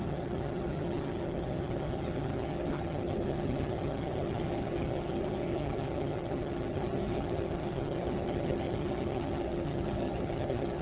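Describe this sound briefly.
Jet engines of a taxiing Boeing 767 airliner at low taxi power: a steady, even rush with a constant low hum and a thin high whine.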